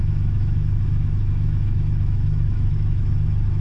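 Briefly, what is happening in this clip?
Scania OmniCity CN94UA city bus engine running.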